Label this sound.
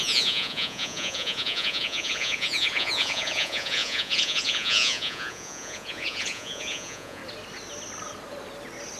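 birds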